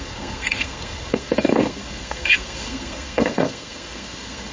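A scatter of short, sharp metal clinks and knocks from hand tools, a length of pipe used as a breaker bar and an Allen key, against the bolts and case of a Yamaha XT250 engine's oil filter cover as the bolts are loosened. One clink about one and a half seconds in rings briefly, and the loudest pair comes a little past halfway.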